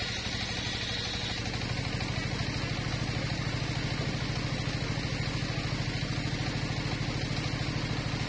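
Engine-driven circular saw bench running steadily with an even, fast beat while wood is fed through its large spinning blade; the low engine note grows a little louder about one and a half seconds in.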